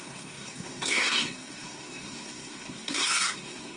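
Slotted metal spoon stirring syrupy sweet rice in a non-stick pan: two scraping strokes, each about half a second, about two seconds apart. Between them, the rice gives a faint steady sizzle as it cooks.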